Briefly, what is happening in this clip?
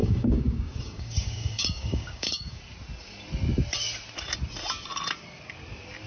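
Scattered sharp knocks and glassy clinks from a glass jar of ume plums and glass bottles being handled.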